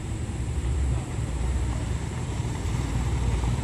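Heavy truck engine running with a low, steady rumble.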